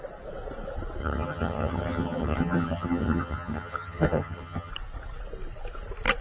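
Muffled underwater water noise, a low rumble and gurgling, as a dog swims down and back up under the surface, with a few sharp clicks.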